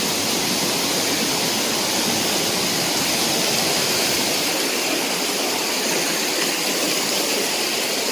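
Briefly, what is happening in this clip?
Shallow stream rushing over rocks, a steady even rush of flowing water.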